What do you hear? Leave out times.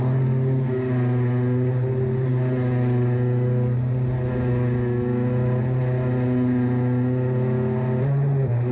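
Remote-control fishing boat's motor running steadily at speed, heard from on board with the rush of its wake.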